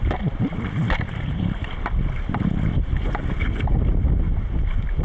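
Wind rumbling on the microphone over the wash of river water around an inner-tube raft, with many small scattered splashes.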